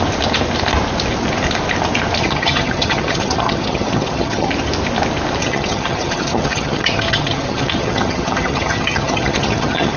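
Two kittens eating tuna from a saucer: faint, scattered wet clicks and smacks of chewing and lapping, with a sharper click about half a second in and another near the end.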